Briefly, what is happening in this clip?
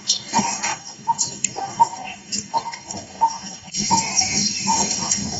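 Baby monkey chewing a piece of mango: faint wet clicks and smacks of its mouth.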